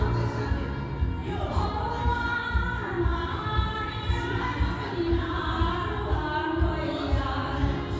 A dance before a traditional tribal wedding, Paiwan people, Many people participate in dancing